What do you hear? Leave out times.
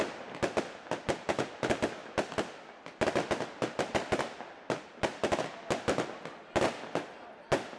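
Fireworks display.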